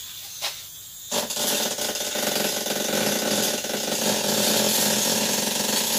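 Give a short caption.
Small handheld vibrator buzzing and rattling against a silicone casting mould to shake air bubbles loose from the mould walls.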